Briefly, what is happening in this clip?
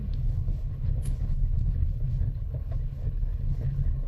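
Wind buffeting the microphone of a camera on a moving bicycle, a loud, steady low rumble.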